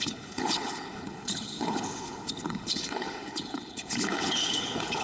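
Tennis rally: a tennis ball struck by rackets and bouncing on the court, a run of sharp pops roughly a second apart.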